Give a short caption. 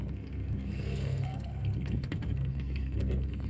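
Chairlift running, heard from the moving chair: a steady low rumble with a few light ticks and rattles.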